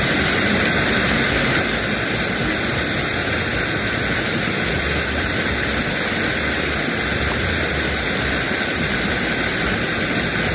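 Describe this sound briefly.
Steady, even rushing hiss with faint steady high tones running through it, and no distinct events.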